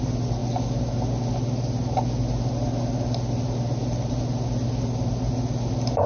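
Lichess online chess move sound from the computer: one sharp wooden click of a piece being placed, near the end, over a steady low electrical hum with a few faint ticks.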